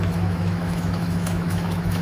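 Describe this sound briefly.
Young macaques eating soft mashed food by hand: faint chewing and squishing, with a few sharp wet clicks scattered through, over a steady low hum.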